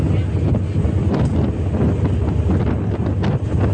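Wind buffeting the microphone in irregular gusts, over the low steady hum of a roll-on/roll-off ferry's engines.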